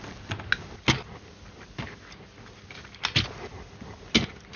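A few faint, sharp clicks and taps from handling a small circuit board, wires and soldering tools, spaced irregularly, with the strongest ones in the second half.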